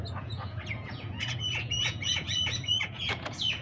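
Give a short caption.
Small birds chirping.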